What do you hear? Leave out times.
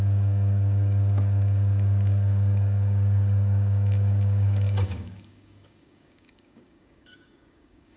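La Marzocco Linea Mini espresso machine's pump running through an espresso extraction.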